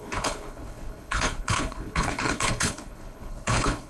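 Computer keyboard typing: faint, irregular keystrokes in short runs with brief pauses between them.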